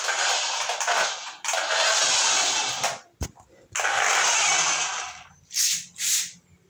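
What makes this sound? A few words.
RC toy car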